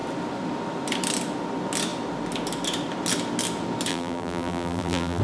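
Ratcheting driver clicking in short, irregular runs as screws holding a sheet-metal brace are backed out, over a faint steady whine.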